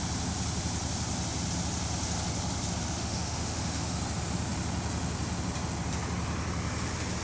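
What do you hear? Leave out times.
Tractor-powered wheat thresher running steadily as wheat is fed in: the Swaraj diesel tractor engine's low drone under the thresher's dense, even hissing noise.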